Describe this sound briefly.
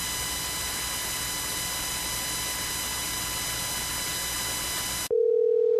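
Steady hiss and buzz of an open telephone conference-call line.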